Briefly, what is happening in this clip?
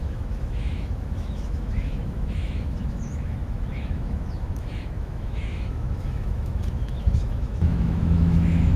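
European starlings giving short, scattered calls and clicks while feeding.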